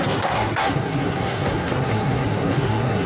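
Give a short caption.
Wooden stick knocking and clinking a few times against a metal strainer basket of boiling ramen noodles, over the steady low hum and hiss of the noodle boiler.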